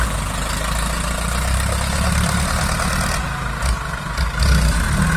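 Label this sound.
tractor engine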